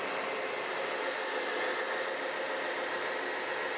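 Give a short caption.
Radio-controlled model crawler dozer towing a model dump truck on a chain: a steady mechanical whine from its drive motors and gearing that wavers up and down in pitch.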